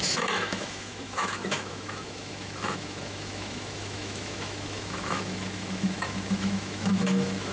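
A steel string action ruler ticking and clicking lightly against the guitar's frets and strings as it is held to the neck: a handful of small, separate metallic ticks over a low steady hum.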